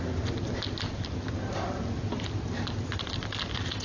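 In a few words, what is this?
plastic toy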